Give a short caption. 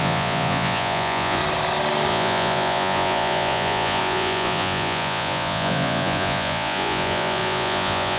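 Spinforce RWM914 automated flatbed rug washing machine running: water and detergent spray hissing over the rug and rotating cylindrical brush, over a steady machine hum.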